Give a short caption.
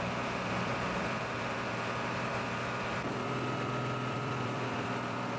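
Concrete mixer truck's diesel engine running at raised revs to turn the drum while it discharges concrete down the chute into the pump hopper.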